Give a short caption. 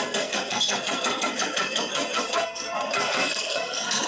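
Hitachi tracked excavator working on a brick boundary wall.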